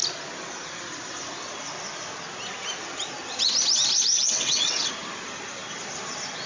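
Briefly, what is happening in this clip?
Wild songbirds singing.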